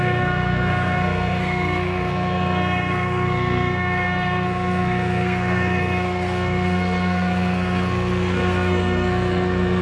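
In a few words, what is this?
jointer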